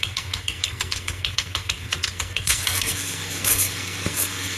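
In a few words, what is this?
keyboard, marker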